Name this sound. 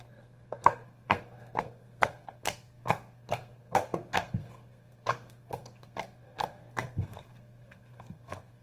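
slime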